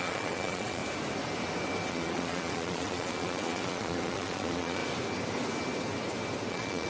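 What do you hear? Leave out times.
Sawmill line machinery running with a steady, dense mechanical noise.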